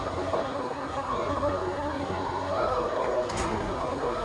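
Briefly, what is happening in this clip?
Tigercat 1075B forwarder heard from inside its cab as it drives: a steady engine drone under a whine that wavers slightly in pitch.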